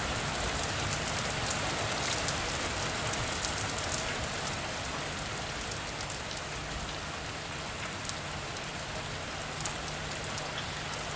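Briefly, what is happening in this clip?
Steady hiss of splashing water peppered with fine crackling drips, easing off slightly.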